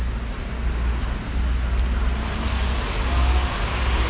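Wind buffeting the camera's microphone: a steady, uneven low rumble with a soft hiss above it.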